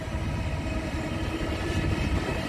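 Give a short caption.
Diesel locomotives hauling the Indian Pacific passenger train approaching, their engine drone with a steady pitch growing steadily louder over a low rumble as the train nears.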